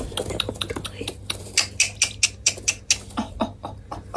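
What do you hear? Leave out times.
Domestic ducklings peeping.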